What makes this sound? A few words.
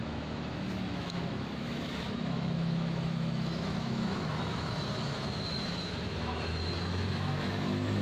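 traffic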